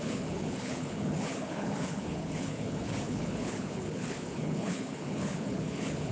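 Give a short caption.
Rotating stainless-steel seasoning drum tumbling a load of crunchy corn curls.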